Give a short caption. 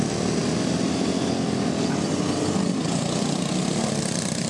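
Several Briggs & Stratton Raptor single-cylinder go-kart engines running together at racing speed, a continuous buzz whose pitch keeps rising and falling as the karts come and go past.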